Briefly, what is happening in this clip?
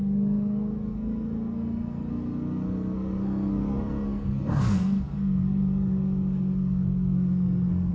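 Dodge Challenger R/T's 5.7-litre Hemi V8 running steadily while cruising on a wet road, heard from inside the cabin, its pitch rising and falling a little. A few sharp clicks cut through.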